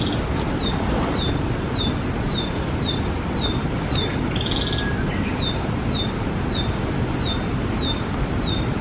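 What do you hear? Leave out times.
Male narcissus flycatcher singing.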